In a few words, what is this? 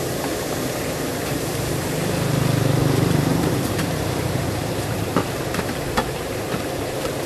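frying food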